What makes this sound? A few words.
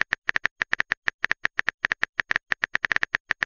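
keyboard clicks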